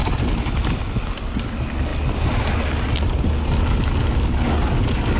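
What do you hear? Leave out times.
Mountain bike rolling fast down a gravel trail: a steady rumble of tyres on gravel, wind noise on the microphone, and scattered clicks and rattles from the bike.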